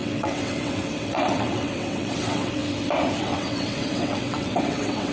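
Wooden spatula stirring a thin curry in a pan, knocking against the pan a few times as it sweeps round; the loudest tap comes about a second in, another near the middle.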